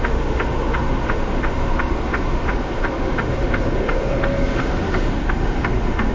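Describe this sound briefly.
Steady low rumble of engine and road noise heard inside a semi-truck's cab on a snow-covered highway, with a faint steady whine.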